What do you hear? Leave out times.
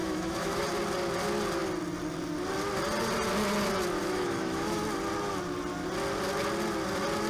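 Four brushless motors and propellers of a ZMR250 mini quadcopter (DYS BE1806 motors) whining, the pitch rising and falling with each throttle change, heard close up from a camera mounted on the frame.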